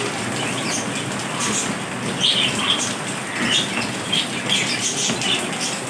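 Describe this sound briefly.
Budgerigars chirping in short, scattered calls, with wings fluttering and light rustling.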